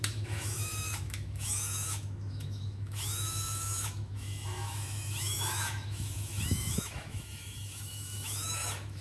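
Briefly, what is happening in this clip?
Makita cordless drill with a large motor, test-run in short trigger pulls: the motor spins up with a rising whine and stops, a dozen or so times.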